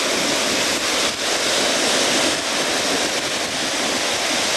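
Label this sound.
ocean waves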